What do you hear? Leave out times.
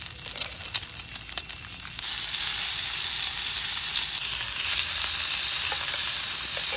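Food frying in a small oiled pan over a campfire.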